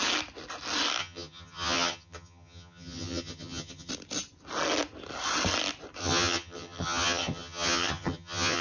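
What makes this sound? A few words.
chewing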